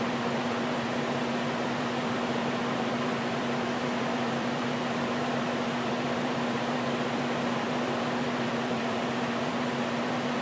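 Steady hum and even air noise of a running electric fan, with no change.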